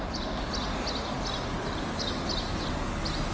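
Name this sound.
bird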